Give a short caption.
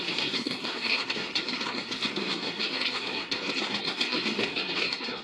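Railway coaches rolling past close by: a steady rumble of wheels on the rails, with a dense run of small clicks.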